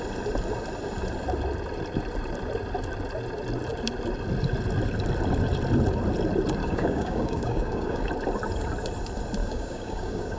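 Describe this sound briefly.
Muffled underwater noise through a camera housing, with a scuba diver's regulator breathing.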